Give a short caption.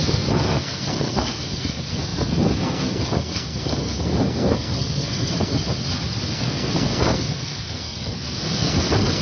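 KiwiRail coal train passing close by.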